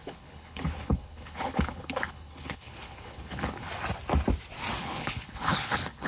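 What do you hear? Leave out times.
Kitchen gear being handled: a string of knocks, clicks and scrapes as items are set down and a waxed-canvas knife roll is untied and unrolled.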